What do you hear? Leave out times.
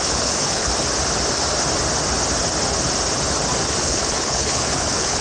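Steady, high-pitched shrilling of an insect chorus over a constant background hiss.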